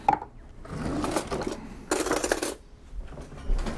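Metal kitchen utensils clinking and rattling as they are handled, with a few sharp clinks among the noisy bursts.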